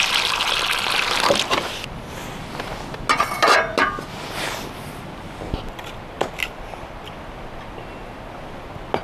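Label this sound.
pouring water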